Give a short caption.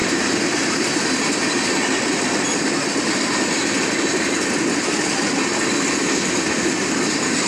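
Freight train of tank cars rolling past, its steel wheels running steadily over the rails.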